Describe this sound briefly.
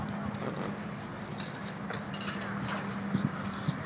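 Dogs yipping and whining as they play.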